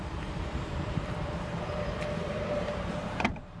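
Steady low rumble of the truck's Vortec 5.3-litre V8 idling, heard in the crew cab, with one sharp thump about three and a half seconds in as the folded-up rear seat cushion is dropped back down.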